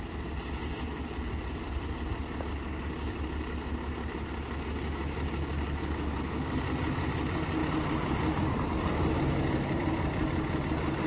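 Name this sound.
fire truck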